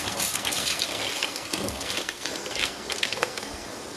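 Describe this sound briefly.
Shark cordless stick vacuum running through its bare wand on carpet, sucking up small plastic pieces that rattle and click as they fly up the tube.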